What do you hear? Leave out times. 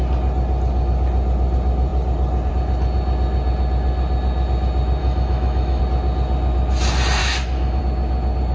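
NJ Transit PL42AC diesel locomotive and its coaches passing at close range: a deep, steady engine drone with the rumble of wheels running on the rails.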